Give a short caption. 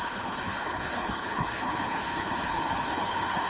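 Heavy diesel trucks labouring up a steep grade while hauling a wind-turbine blade.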